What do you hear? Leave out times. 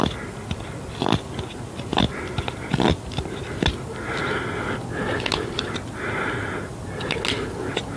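Dutch Blade Works Xerxes folding knife whittling a fresh green stick.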